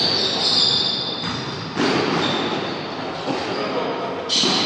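Basketball game sounds echoing in a sports hall: sneakers squeaking on the hardwood court, the ball bouncing and players' and spectators' voices, with sudden louder moments about two seconds in and near the end.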